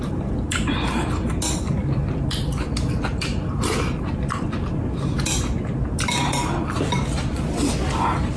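Metal spoon clicking and scraping against a stainless-steel soup pot several times, between close-up chewing of soup and noodles.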